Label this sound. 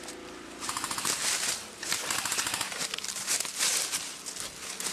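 airsoft gun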